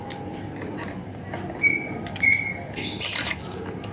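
Small metal clicks and a brief scrape-and-clink about three seconds in, from a screwdriver working on the presser-foot and plate screws of an old Brother single-needle industrial sewing machine. Two short high chirps come just before the scrape.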